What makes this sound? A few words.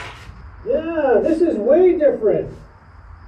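spray foam gun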